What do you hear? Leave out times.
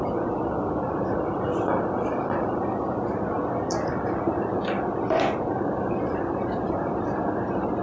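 Powdered scouring cleanser shaken from its can into a plastic tub of soapy water and worked in by hand, over a steady low hiss.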